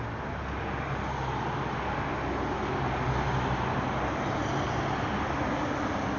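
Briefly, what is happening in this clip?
Cars driving past on a city street.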